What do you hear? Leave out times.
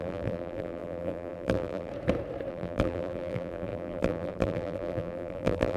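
Aerial fireworks shells bursting at a distance.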